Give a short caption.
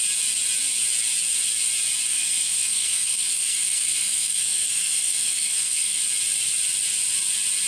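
Bicycle rear-wheel freehub on an AMP Prime 45c wheel ticking as the lifted wheel spins freely, its pawls clicking so fast they merge into a steady buzzing ratchet. The buzz slows gradually and grows a little quieter as the wheel winds down.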